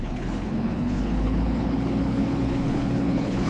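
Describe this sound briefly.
Dennis Dart SLF bus's rear engine and cooling fan heard from inside the saloon while on the move.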